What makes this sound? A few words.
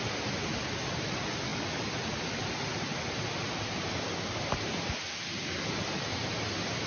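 rushing noise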